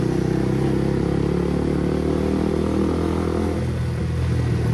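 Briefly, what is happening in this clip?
Loud exhaust note of a Bajaj Pulsar NS160's single-cylinder engine through an aftermarket Akrapovic GP full-system exhaust, running steadily under the rider's throttle.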